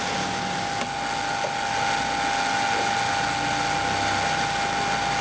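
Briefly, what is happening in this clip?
Electric cone log splitter running: the motor's steady whine under the crunching and splintering of wood as the threaded steel cone screws into a log.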